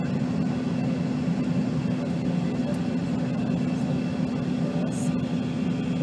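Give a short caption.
Steady cabin noise inside a Bombardier CRJ200 regional jet on its landing approach: the rush of airflow and the low, even drone of its rear-mounted General Electric CF34 turbofan engines.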